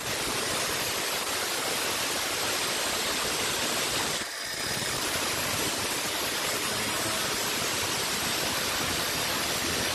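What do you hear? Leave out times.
Milwaukee M18 FUEL 2980-20 cordless angle grinder cutting into a rusty metal post with a worn metal cutoff disc: a loud, steady grinding hiss.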